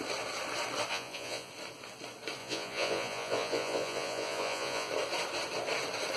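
Stirling 26mm Finest badger shaving brush scrubbing a wet, loose shaving-soap lather over a stubbled face: a faint, quick, irregular wet swishing and squishing.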